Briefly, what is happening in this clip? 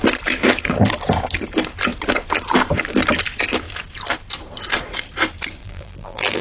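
Close-miked chewing of soft, saucy rosé tteokbokki, with rapid wet mouth clicks and smacks.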